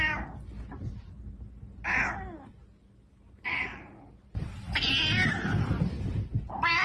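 Angry domestic cat yowling five times in drawn-out, wavering calls, the last two longest, as a hand reaches to touch it.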